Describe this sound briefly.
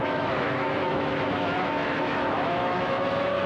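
CB radio receiving on channel 28, full of static and long-distance skip signals.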